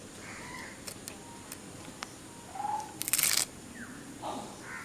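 A blade slicing through banana flower florets: a few light clicks, then one short crisp cutting noise about three seconds in. Faint bird calls sound in the background, including a brief chirp just before the cut.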